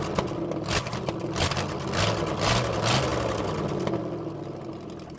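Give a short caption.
Ford/Lincoln 460 V8 with no headers.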